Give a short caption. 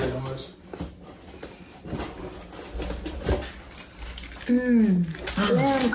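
A cardboard graham cracker box and its wrapper being opened and handled, with scattered crinkles and clicks.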